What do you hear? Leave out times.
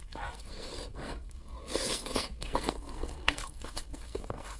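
Close-miked eating sounds: a wooden spoon mixing and scooping curry and rice in a bowl, and chewing with many short clicks and smacks.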